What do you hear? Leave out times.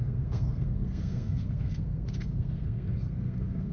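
A steady low mechanical hum, like an engine or motor running, with scattered light scratches and clicks.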